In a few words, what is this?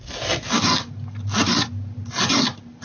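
knife slicing onion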